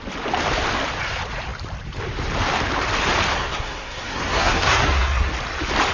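Water rushing and splashing along a sailing yacht's hull as it moves through the sea, surging and easing every second or two. Wind buffets the microphone with a low rumble underneath.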